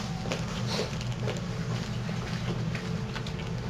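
Low indoor room ambience with a few faint, scattered taps and shuffles.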